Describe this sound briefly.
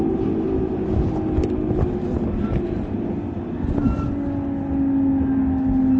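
Running sound inside a JR East 701 series electric train's motor car (モハ701-1507): the traction motor whine falls steadily in pitch as the train slows. A few short clicks sound over it.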